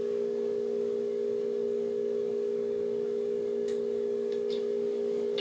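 A steady low hum made of a few steady tones, with a faint light click about four seconds in and another near the end.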